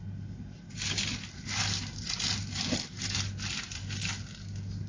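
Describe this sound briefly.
Plastic piping bag crinkling as cream is squeezed out of it, in three spells of crackling, over a faint steady low hum.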